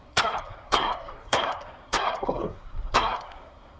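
Sig P238 .380 pistol firing five shots in quick succession, roughly half a second to a second apart, each trailing off briefly. The pistol cycles and feeds every 75-grain Interceptor round without a stoppage.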